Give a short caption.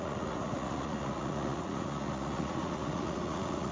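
A CrossCountry HST's Class 43 diesel power car runs past under power with a steady engine note.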